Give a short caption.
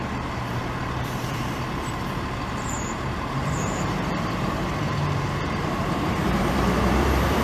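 Box truck engine idling steadily.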